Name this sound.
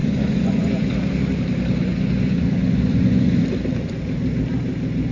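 vehicle engine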